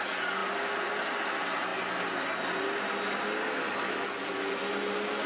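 A heavy lorry hauling a fairground load passes close by, its diesel engine running steadily. Three short high-pitched squeaks fall in pitch, about two seconds apart.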